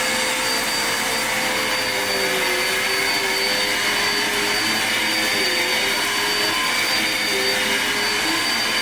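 Bagless upright vacuum cleaner running steadily on carpet. Its hum dips in pitch every few seconds as it is pushed back and forth.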